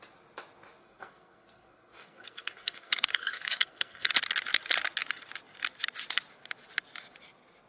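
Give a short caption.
Sharp knocks of sawn wooden blocks being handled at the saw bench.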